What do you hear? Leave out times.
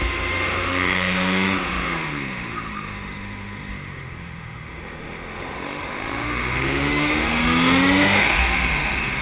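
Go-kart engine heard onboard, climbing in pitch as it accelerates and dropping as it slows for corners, several times over.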